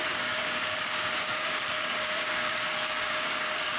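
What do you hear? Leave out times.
HO scale model double-stack container train rolling past on its track: a steady, fine mechanical clicking and rattle of the small wheels over the rails, with a steady hum underneath.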